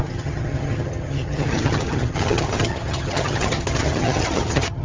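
Racing pigeons cooing, with many quick clicks and rustles among them.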